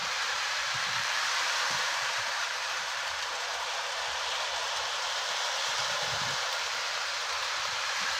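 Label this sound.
model train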